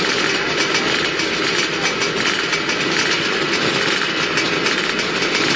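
A full gate of two-stroke motocross bikes running together at the start line, a dense, steady engine noise as the riders wait for the gate to drop.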